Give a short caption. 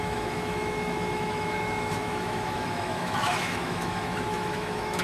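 PVC sheet extrusion line running.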